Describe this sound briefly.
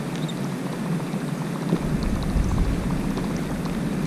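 Soft water lapping and gurgling against a plastic kayak hull.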